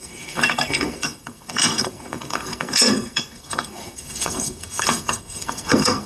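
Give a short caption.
Steel puller parts clinking and knocking as they are handled and fitted over an outboard gearcase's driveshaft housing.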